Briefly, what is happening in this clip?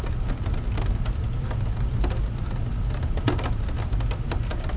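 Rain on a car's windshield heard from inside the moving car, with many small drop ticks over a steady low rumble of tyres and engine on the wet road.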